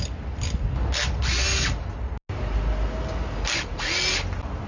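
Cordless drill run in two short bursts, each under a second and each starting with a click, taking screws out of a two-stroke brush cutter's muffler.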